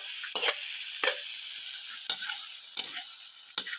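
Diced pork sizzling in oil in a large metal wok, with a metal spatula scraping and knocking against the pan about five times as it is stir-fried.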